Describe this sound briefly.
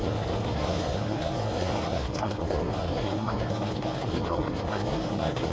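Steady wind buffeting on the microphone over a constant rumble of movement at speed, with faint scattered ticks.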